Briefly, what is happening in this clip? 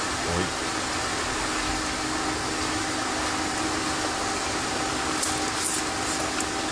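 Water sloshing and splashing as a koi is handled and turned on its side in a shallow tub.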